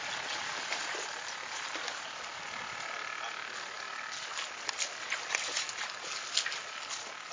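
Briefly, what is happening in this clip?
Steady seaside background of water hiss with faint continuous high calls.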